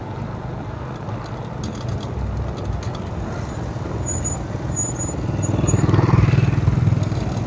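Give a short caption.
Bicycle riding over rough, patched asphalt, heard from a handlebar-mounted camera: steady tyre and wind rumble with a few short knocks from bumps.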